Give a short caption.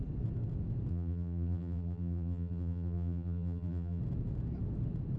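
Steady low drone of cabin noise inside an Airbus A330-343 in its climb, the engine and airflow noise of its Rolls-Royce Trent 700 engines heard through the fuselage, strongest in the low range and unchanging throughout.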